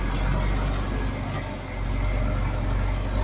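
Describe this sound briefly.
Zetor 6340 tractor's diesel engine running under load, heard from inside the cab.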